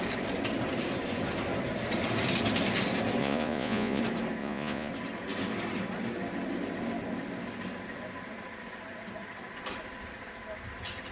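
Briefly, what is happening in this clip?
Small steel coaster's train running along its track, with people's voices around it.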